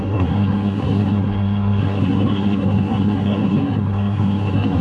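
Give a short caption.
Metal lathe running with a steady motor hum while its cutting tool turns a bolt down into a cone.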